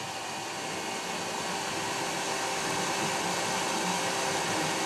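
Raise3D N1 3D printer running a print: a steady whir of its fans, with short low hums from the stepper motors twice near the end as the print head moves.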